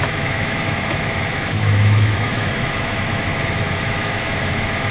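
John Deere 9R-series tractor engine running steadily, heard inside the cab, with a brief swell in its low hum about two seconds in.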